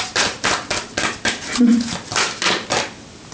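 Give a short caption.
A deck of oracle cards being shuffled by hand.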